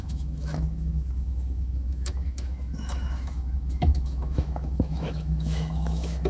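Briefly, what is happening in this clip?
Small plastic clicks and rustles of hands working instrument-cluster wiring connector plugs wrapped in double-sided tape, pressing them in to sit firmly, over a steady low hum.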